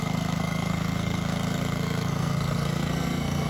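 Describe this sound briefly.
A 1979 Briggs & Stratton 5 hp horizontal-shaft single-cylinder engine on a garden tiller, running on its first run in over 30 years.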